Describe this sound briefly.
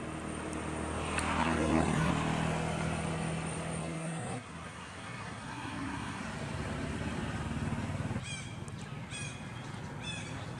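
A motor vehicle's engine passing by.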